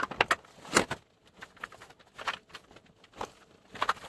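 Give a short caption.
Scattered metal clinks and taps of bolts and tools being handled.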